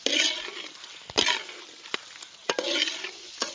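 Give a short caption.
Metal ladle stirring a thick chicken pepper fry in a large metal pot.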